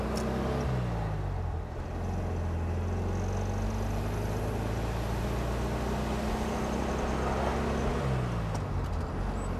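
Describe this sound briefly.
1969 VW Beetle's air-cooled flat-four engine pulling the car away, heard from inside the open convertible with road and wind noise.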